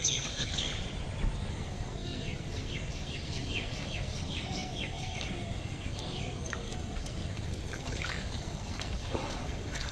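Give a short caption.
Water sloshing and splashing as someone wades in a pond and pulls weeds from a bamboo fish trap by hand, with scattered bird chirps over a faint steady background noise.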